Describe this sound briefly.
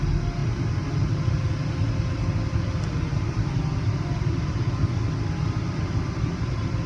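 Steady low rumble of an idling car heard from inside its cabin, with faint short high tones coming and going over it.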